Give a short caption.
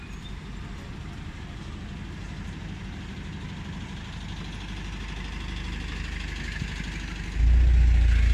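City street traffic: a steady rumble and hiss of passing vehicles.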